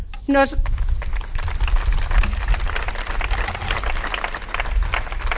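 An audience applauding, many hands clapping together. The clapping starts about half a second in, right after a last word from the speaker, and thins out near the end.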